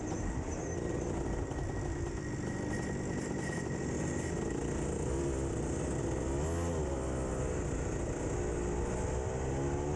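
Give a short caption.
Racing go-kart engine heard from onboard, under race load. The revs waver through the first corners.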